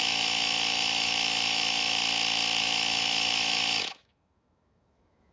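Portable electric tire inflator's compressor running steadily with the tire at 50 psi, then cutting off suddenly about three and a half seconds in.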